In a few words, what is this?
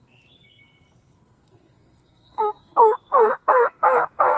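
turkey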